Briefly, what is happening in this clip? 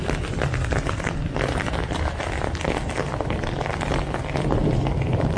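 Heavy hail falling, with the stones striking hard surfaces as a dense, irregular patter of sharp ticks and a few louder cracks over a steady hiss.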